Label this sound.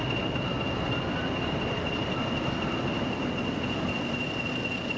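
diesel locomotive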